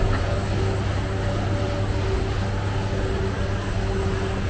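A steady low mechanical drone with a few faint steady tones above it, running evenly throughout.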